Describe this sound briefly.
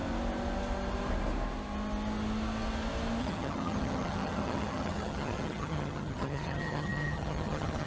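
Lancia Delta HF Integrale's turbocharged four-cylinder engine at race pace, heard from inside the cabin: the engine note climbs, drops back at each gear change and climbs again, with faint high whistles rising as it pulls.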